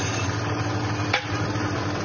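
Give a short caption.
Steady machine noise with a faint hum, broken by three sharp clicks.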